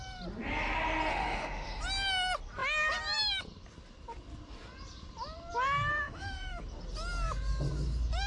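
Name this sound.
kitten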